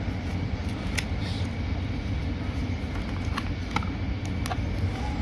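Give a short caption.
A steady low rumble, with a few light clicks and taps scattered through it.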